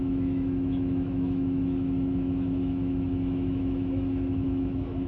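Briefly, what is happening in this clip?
Steady drone of ship engines and machinery holding two constant low tones.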